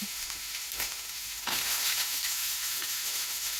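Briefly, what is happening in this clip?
Fish fillets frying in butter in a nonstick skillet: a steady sizzle with dense crackling, broken by a few sharper clicks.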